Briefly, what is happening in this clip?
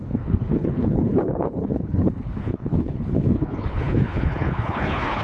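Wind buffeting the microphone in uneven gusts.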